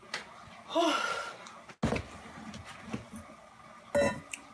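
A few hard knocks of a large plastic container being set down and handled on a stone countertop, the loudest near the end with a short ring. There is a brief vocal grunt about a second in.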